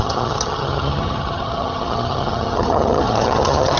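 Excavator's diesel engine running steadily during the demolition of a building; about three seconds in, irregular cracking and knocking of breaking building material begins and grows louder.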